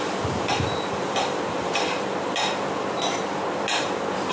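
A spoon stirring caramelizing banana slices in a frying pan, knocking against the pan in a steady rhythm about every two-thirds of a second.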